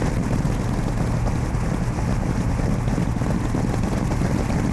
Fluttering Fountain, Houston, Texas - Fluttering Fountain @ Houston Museum of Natural Science
Water spilling off of a rounded, grooved edge - influenced by gusts of wind. People talking, airplane, moderate traffic noise.
Tascam DR100 MK2 internal uni mics
Texas, United States of America, 5 March 2013